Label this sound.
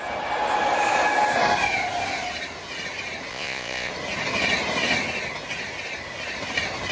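train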